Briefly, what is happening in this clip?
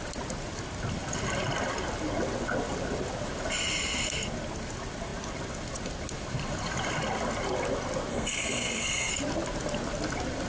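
Scuba diver breathing underwater through a regulator.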